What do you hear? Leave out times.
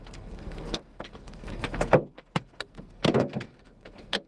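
Large hailstones striking a car's body and glass.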